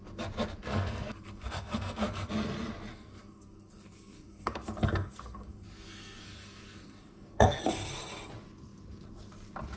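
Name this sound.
tap water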